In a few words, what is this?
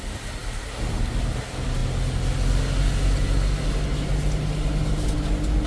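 vehicle engine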